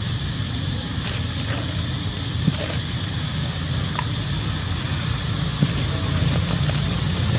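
Steady low rumble and hiss of outdoor background noise, with a few faint clicks.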